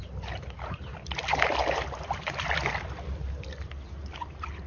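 Water sloshing and splashing in a plastic bucket as a hand scrubs a muddy plastic toy hammer under the surface, in uneven surges that are loudest in the middle.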